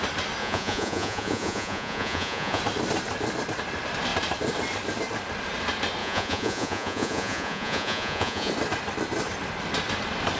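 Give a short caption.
Freight train of container flat wagons rolling past, wheels clacking steadily over the rail joints over a continuous rumble. A thin steady high tone runs under it throughout.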